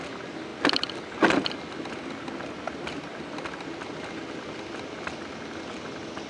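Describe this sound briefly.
Steady rolling noise with a faint steady hum, broken by irregular sharp clicks and knocks from a homemade camera mount jolting as it moves along a concrete sidewalk.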